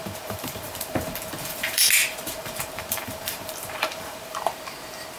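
A puppy's claws ticking and skittering on a hardwood floor, with a sharp clatter about two seconds in that is the loudest sound.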